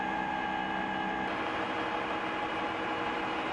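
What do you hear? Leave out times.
Flatbed tow truck's winch and hydraulics running as a car is pulled up the tilted bed: a steady mechanical whine made of several tones.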